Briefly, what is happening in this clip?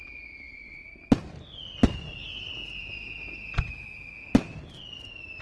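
Aerial fireworks display: sharp shell bursts bang all through.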